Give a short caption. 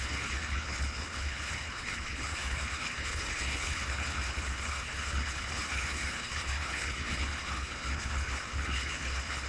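Steady wind rush and road noise of a vehicle cruising at highway speed, with a heavy low rumble and an even hiss throughout.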